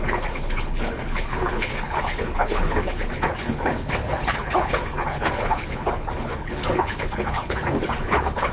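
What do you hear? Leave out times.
Bare feet treading laundry in a plastic basin of soapy water: irregular squelching and sloshing with splashes as the clothes are stomped.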